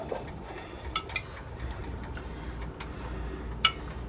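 A few light clinks and taps of a utensil against a dish and pan as tomato sauce is spread over breaded chicken cutlets, the sharpest clink about three and a half seconds in, over a faint low hum.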